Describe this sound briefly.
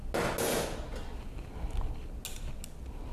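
Small clicks and taps of a metal spoon against a glass canning jar as excess salsa is taken out.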